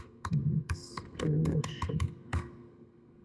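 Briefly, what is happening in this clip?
Typing on a computer keyboard.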